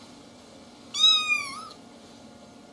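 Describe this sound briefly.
A young kitten meowing.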